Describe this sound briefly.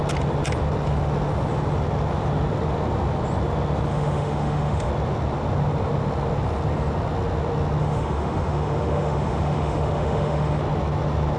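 Steady low rumble of distant road traffic.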